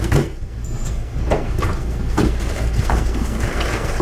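Cardboard box being pulled open and torn away from a new floor jack, with about half a dozen short knocks and rips as the flaps and packing are wrenched and the metal jack shifts inside.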